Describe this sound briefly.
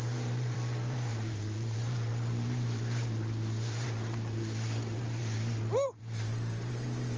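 Jet ski engine running at a steady cruising speed, a constant drone, with wind and water rushing past.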